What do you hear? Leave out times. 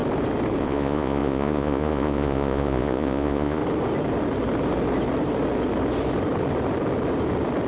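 A ten-wheeler truck on the move: a loud, steady rumble of engine and road noise.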